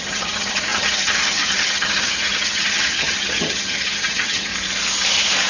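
Pressed chicken frying in butter and oil in a cast iron skillet, a steady sizzle that gets louder near the end.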